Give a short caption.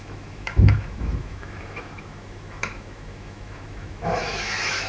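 Small metal silencer parts of a model glow engine being handled and set down on a hard worktop.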